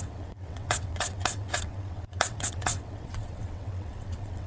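Hand spray bottle spritzing a mist of water, about ten short hissing squirts in three quick groups, over a steady low hum.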